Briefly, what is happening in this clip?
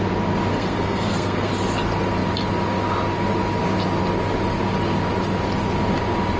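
Close-miked eating sounds of a person chewing fried instant noodles with squid and prawns: soft wet mouth clicks and small chopstick taps scattered through.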